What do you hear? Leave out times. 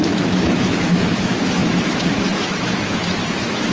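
Hailstorm.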